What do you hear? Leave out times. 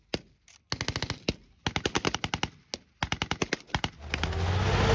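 A tracked vehicle's engine and tracks run steadily.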